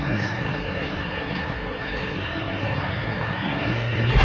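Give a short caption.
Interior of a Class 319 electric multiple unit carriage: a steady low hum from the train's equipment.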